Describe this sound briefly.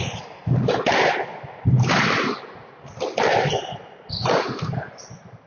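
A squash rally.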